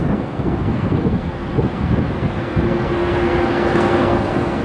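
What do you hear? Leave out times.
Jet engines of taxiing airliners, a steady noise with a faint hum that comes and goes, mixed with wind on the microphone.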